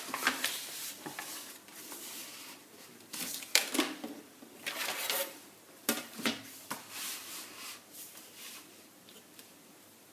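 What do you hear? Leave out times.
Pattern paper rustling and a clear plastic drafting ruler and tape measure being handled on a table, in irregular scrapes and taps.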